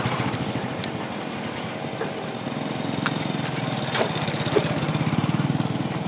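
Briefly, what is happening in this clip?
Drive motor of a Jianxing 670B electric retractable stainless-steel folding gate running steadily with a hum of several held tones as the gate travels.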